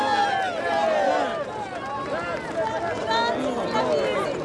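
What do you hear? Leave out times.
A close crowd of many people calling out and talking over one another, their voices overlapping so that no single speaker stands out.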